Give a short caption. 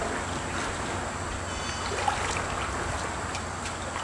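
Double-bladed paddle dipping into and splashing pool water as a small cardboard boat is paddled along, the strokes coming irregularly.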